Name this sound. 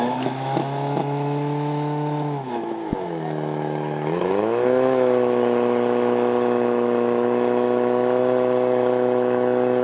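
fire pump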